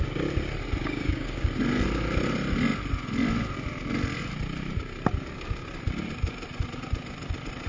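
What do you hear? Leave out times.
Enduro dirt bike engine on the move over a rough trail, revs rising and falling with the throttle, with frequent knocks and rattles as the bike jolts over bumps.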